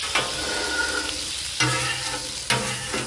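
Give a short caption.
Water sizzling on a hot steel griddle top while a metal scraper is pushed across it, steam-cleaning the seasoned surface.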